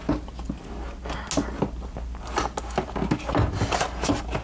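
Irregular clicks, taps and light knocks of papers, notebooks and small objects being handled and moved about on a desk while someone searches for a notebook.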